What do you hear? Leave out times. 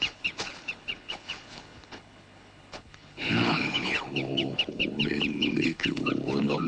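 Low voice chanting rhythmically on one steady pitch.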